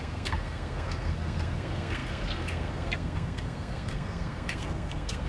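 Scattered small clicks and smacks of chewing and eating, a few a second, over a steady low rumble.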